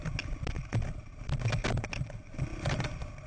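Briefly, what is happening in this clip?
Dirt bike engine running at low revs while the bike bumps down a rocky trail, with a rumble of wind or buffeting on the microphone and many sharp knocks and clatters as the wheels strike rocks.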